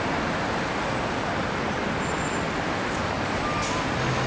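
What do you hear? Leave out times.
Diesel engines of AEC Routemaster double-deck buses running and pulling up close by amid busy street traffic.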